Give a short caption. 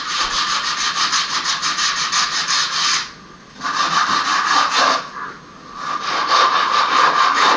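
Sandpaper rubbed by hand on an old wooden fireplace mantel in quick back-and-forth strokes, sanding off old paint and stain.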